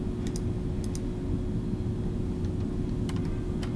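A few scattered clicks from a computer mouse and keyboard, a pair about half a second in and another near the end, over a steady low electrical hum with a faint steady tone.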